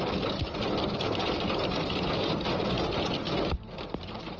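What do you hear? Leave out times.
Hail and heavy rain pelting down, a dense patter with many sharp clicks of hailstones hitting.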